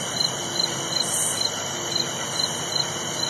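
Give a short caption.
Insects chirping.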